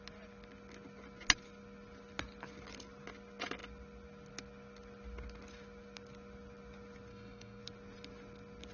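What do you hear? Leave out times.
Scattered sharp clicks and taps of a pulse oximeter's moulded plastic finger probe being handled and opened.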